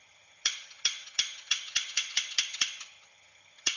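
Long-nosed butane utility lighter's piezo igniter clicked over and over, about four or five sharp clicks a second, then a pause before the clicking starts again near the end. It sparks but won't light because the lighter is nearly out of butane.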